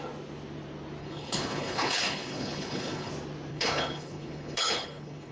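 Metal pans being handled on a stovetop: four separate clanks, the later ones with a brief metallic ring, over a steady low hum.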